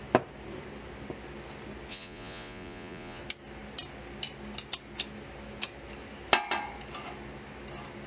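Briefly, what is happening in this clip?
Irregular sharp metallic clicks and clinks of a hand tool on the bolts of a driveshaft center support carrier as they are tightened, some coming in quick runs of several clicks.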